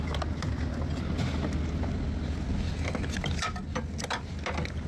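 Hard plastic clicks and knocks as a Hyundai Elantra headlight assembly is worked up and out of its mounts by hand. They are scattered at first, with a few sharper snaps from about three seconds in, over a steady low hum.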